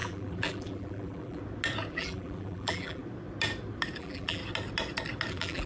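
A metal utensil stirring cocoa powder into a yogurt and egg batter in a glass bowl, clinking and tapping irregularly against the glass. The clinks come more often in the second half.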